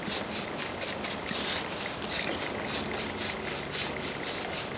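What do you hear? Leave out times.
Brush strokes applying varnish to a painted wooden carving.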